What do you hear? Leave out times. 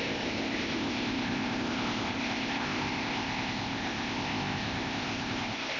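Mercedes-Benz W115 230.6's straight-six engine revved through its twin-tip exhaust, held steady at raised rpm.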